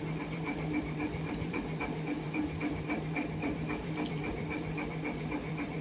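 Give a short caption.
A steady machine-like hum with a fast, even flutter, unchanging throughout, over faint scattered clicks and rustles of fingers mixing rice on a steel plate.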